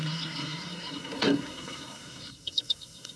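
A van engine running steadily and sagging slightly in pitch as it slows, then dropping away about two and a half seconds in as the van stops, with small birds chirping throughout and a short cluster of chirps near the end. A short sharp falling swish about one and a half seconds in is the loudest sound.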